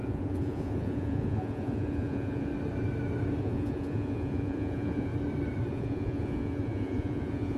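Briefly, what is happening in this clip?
Cabin noise of a medium-capacity steel-wheel-on-steel-rail metro train running: a steady hum.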